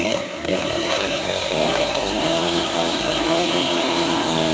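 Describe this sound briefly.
Stihl chainsaw mounted on a Logosol F2 chainsaw mill, ripping lengthwise through a log as it is hand-cranked along.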